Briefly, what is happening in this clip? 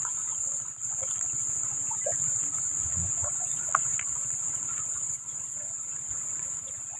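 Steady high-pitched insect chorus with no train passing.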